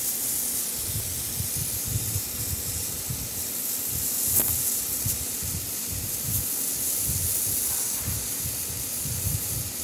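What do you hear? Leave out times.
Glassworking bench torch burning with a steady hiss and low rumble as borosilicate glass is heated in the flame.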